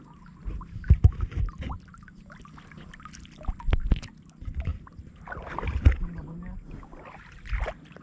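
Water splashing and sloshing in irregular bouts, with low thumps and a few sharp clicks.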